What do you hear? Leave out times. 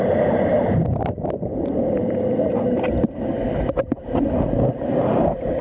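Muffled underwater sloshing and gurgling of a Greater Swiss Mountain Dog paddling in a pool, heard through a camera held under water, with irregular knocks.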